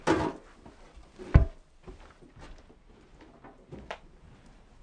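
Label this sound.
thump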